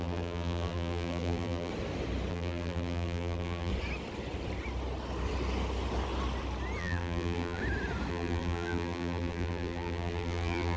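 Small sea waves breaking and washing up the sand in a steady rush of surf, with faint distant voices now and then.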